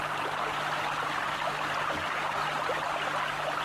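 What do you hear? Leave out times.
Small forest stream running steadily over stones, a continuous rushing of water.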